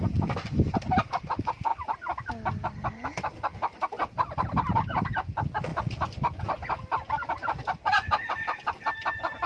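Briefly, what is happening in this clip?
A flock of chickens clucking continuously, many birds at once in a rapid, overlapping chatter.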